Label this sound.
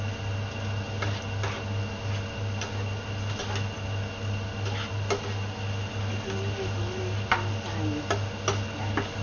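induction hob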